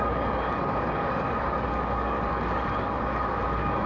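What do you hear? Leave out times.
Jet airliner's turbofan engines running at low taxi power: a steady whine over a low rumble.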